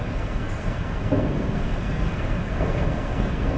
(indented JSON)
{
  "title": "Punto Franco Nord, Trieste, Italy - wind moves iron gate",
  "date": "2013-09-11 15:30:00",
  "description": "Trieste, punto Franco Nord, abandoned former stables building, wind is moving the iron gate, heard inside the building.\n(SD702, AT BP4025)",
  "latitude": "45.67",
  "longitude": "13.76",
  "altitude": "3",
  "timezone": "Europe/Rome"
}